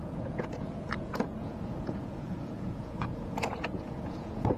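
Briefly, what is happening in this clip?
Freshly caught spotted scat flapping in a container in the boat: scattered light taps and knocks at irregular intervals.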